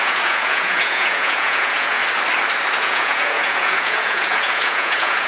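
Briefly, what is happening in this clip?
Audience and band members applauding, a dense, steady clapping.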